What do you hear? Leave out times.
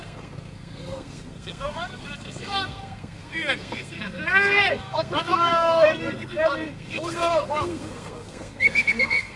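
Players' and onlookers' voices shouting and calling across a rugby pitch around a scrum.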